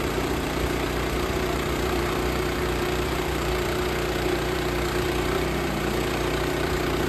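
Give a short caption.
Small sawmill's gasoline engine running steadily.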